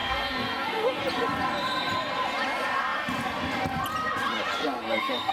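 Indoor volleyball rally in a large gym: the ball struck several times by passes and sets, with players and spectators calling out over a steady background of crowd voices and shoe squeaks.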